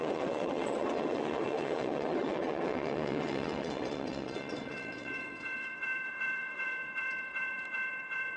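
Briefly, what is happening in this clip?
Diesel locomotive air horn blowing long blasts as a train approaches.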